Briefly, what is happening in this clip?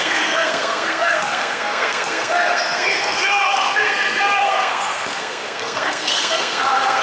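Basketball being dribbled on a hardwood gym floor amid the voices of players and spectators in a large hall. The sound changes suddenly a few times where the footage jumps between plays.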